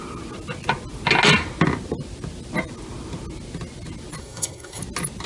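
Small, scattered clicks and taps of a soldering iron and desoldering braid working solder pads on a circuit board, with one louder knock about a second in and a run of light ticks near the end.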